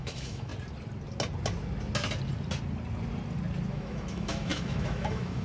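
A metal ladle or spoon clinks against stainless-steel mixing bowls several times, sharp separate knocks, over a steady low rumble of street traffic.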